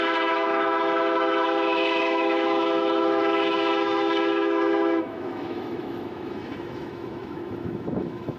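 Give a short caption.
Union Pacific diesel freight locomotive approaching.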